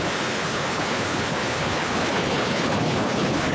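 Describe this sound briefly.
Athabasca Falls: the Athabasca River's whitewater pouring through a rock gorge, a loud, steady rushing noise.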